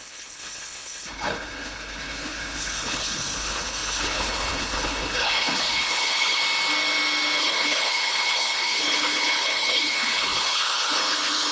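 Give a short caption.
Nomura NN-20JR Swiss-type CNC automatic lathe running and machining a brass part.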